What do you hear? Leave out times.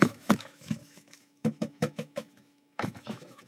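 Close handling noise: rustling with irregular clicks and knocks, coming in three bursts.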